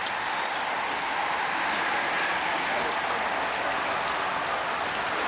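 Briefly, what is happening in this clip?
A stream of road bicycles riding past close by: a steady whir and hiss of many tyres on asphalt and spinning wheels.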